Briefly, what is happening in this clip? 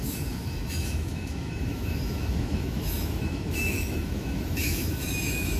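Freight cars of a Union Pacific manifest train rolling past, a steady low rumble of wheels on rail.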